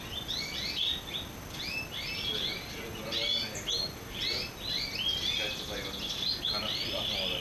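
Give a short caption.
Many caged European goldfinches twittering and chirping in quick short calls.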